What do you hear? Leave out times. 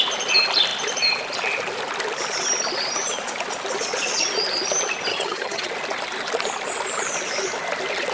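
Steady trickling rush like running water, with groups of short, high, bird-like chirps coming and going.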